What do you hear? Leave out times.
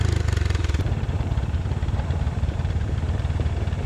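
Dirt bike engine running steadily on a trail ride.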